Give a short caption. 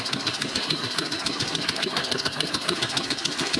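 1957 Cushman Husky single-cylinder four-stroke engine running steadily with an even firing beat.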